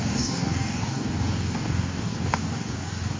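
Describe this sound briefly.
Steady low outdoor rumble.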